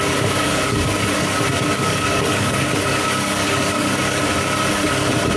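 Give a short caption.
Electric stand mixer running steadily, beating pancake batter in its steel bowl.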